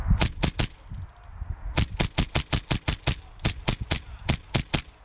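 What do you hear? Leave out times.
Airsoft gun firing a string of rapid single shots, sharp cracks.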